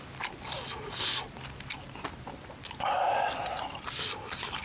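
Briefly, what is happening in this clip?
Close-miked chewing and biting of braised kimchi and pork belly: wet mouth clicks throughout, with a few longer, louder mouth sounds, over a faint steady low hum.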